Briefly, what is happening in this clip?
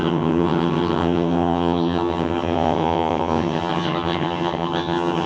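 Several V8 dirt-track race cars running together, their engines revving and easing off as they go through the turns. The pitch repeatedly rises and falls as cars pass by.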